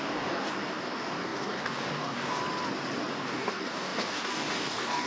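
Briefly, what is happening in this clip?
Steady outdoor background hiss, with a few faint short chirps and soft clicks.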